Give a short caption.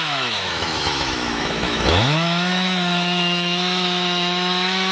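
Husqvarna 395 XP two-stroke chainsaw revved again and again.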